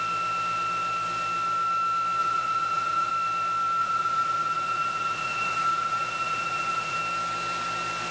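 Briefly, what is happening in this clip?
Bench-top DC motor and generator rig spinning at steady speed above 3,300 RPM with the generator on load and charging a battery.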